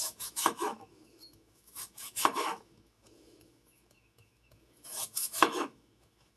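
A kitchen knife slicing through raw peeled potatoes on a plastic cutting board, in about four short bursts of cutting with quiet pauses between them.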